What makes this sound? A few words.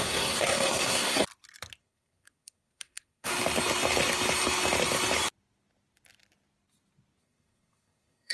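hand mixer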